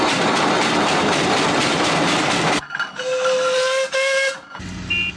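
Steam traction engine: a loud hiss of escaping steam stops abruptly, then its steam whistle gives two blasts of about a second each. After a cut, two short, higher-pitched whistle toots sound over a low rumble.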